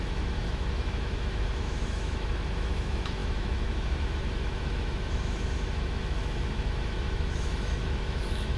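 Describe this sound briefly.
Steady low rumble with a constant, unchanging hum, like a running machine or motor.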